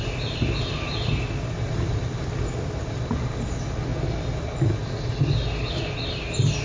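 A small bird singing twice, each phrase a quick run of high chirps stepping down in pitch, over a steady low background rumble. A few dull low thumps sound in the second half.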